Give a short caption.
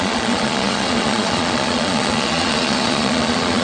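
A steady mechanical hum with a constant low drone and a few fixed higher tones over an even noise, unchanging throughout.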